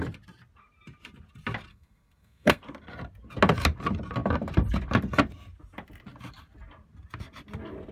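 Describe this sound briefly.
Irregular wooden knocks, clatter and rubbing, as of wooden cabin panels and fittings being handled.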